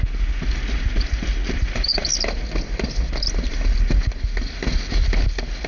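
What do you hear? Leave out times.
Alpine slide sled running fast down its chute: a heavy low rumble with a steady stream of irregular knocks and clatter.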